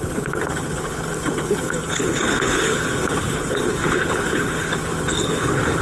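Small dive boat's engine idling steadily, with scattered light clicks and knocks from scuba gear as divers roll off the side.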